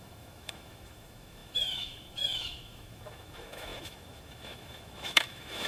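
A bird calls twice in quick succession, two short pitched calls about half a second apart. A few seconds later there is one sharp knock of the wooden tripod poles, followed by a rustle of dry leaves as the legs are set out.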